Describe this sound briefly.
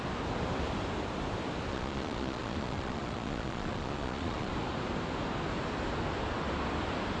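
Mountain creek rushing over rocks.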